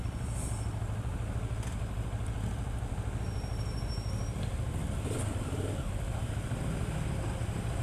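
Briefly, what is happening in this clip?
Motorcycle engine running steadily at low speed, heard from the bike itself, with other motorcycles around.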